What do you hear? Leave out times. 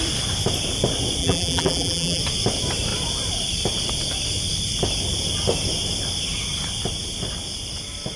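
Steady night chorus of crickets and other insects chirring.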